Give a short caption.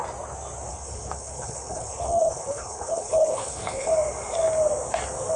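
Outdoor ambience: a steady high insect buzz like crickets.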